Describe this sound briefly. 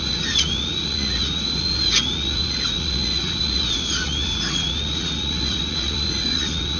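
High-speed dental air-turbine handpiece whining with a steady high pitch. The pitch dips briefly again and again as the burr is pressed into the tooth in short, intermittent strokes to cut the cavity.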